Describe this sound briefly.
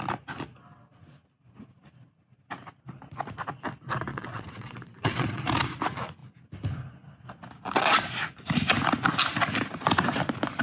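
Cardboard shipping box being opened by hand: the seal and tape scraped and torn and the cardboard flaps rubbing, in three stretches of rapid scratchy noise.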